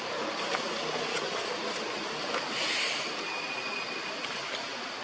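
Steady rushing outdoor background noise, with a brief hiss about three seconds in and a thin, high, steady tone lasting about a second just after it.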